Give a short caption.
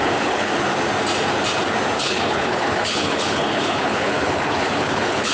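Steady, loud workshop noise, with about ten short, sharp taps scattered through it, several coming in quick pairs or threes.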